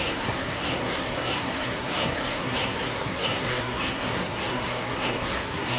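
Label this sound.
foot pump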